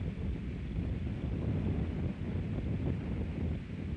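Wind buffeting the camcorder microphone: a steady, fluttering low rumble with no distinct events.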